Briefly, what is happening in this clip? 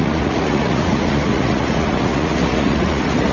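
Steady din of a running frozen french fries processing line: electric motors, conveyors and washing water.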